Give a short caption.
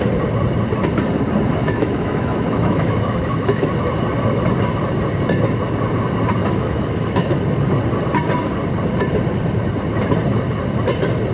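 Railroad motorcar (speeder) running along the track: a steady engine and wheel noise with scattered clicks as the wheels pass over rail joints.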